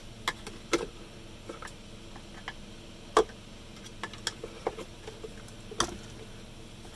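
Scattered clicks and taps of a hand tool working at the brass terminals on a Henry vacuum cleaner's black plastic motor cover, prying the brass fittings off. The loudest click comes about three seconds in.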